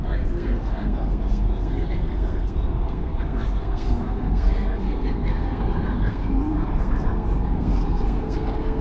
Sandton, South Africa - on a Gautrain into Jozi...
sounds and voices on a Gautrain from Pretoria into Johannesburg Park Station...